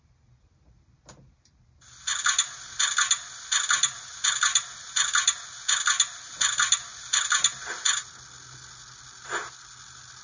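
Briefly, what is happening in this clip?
DCC sound decoder playing sampled locomotive sounds through a small speaker.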